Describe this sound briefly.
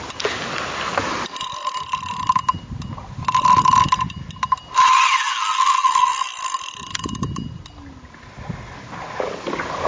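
Spinning reel's drag buzzing in three bursts as a hooked tarpon takes line.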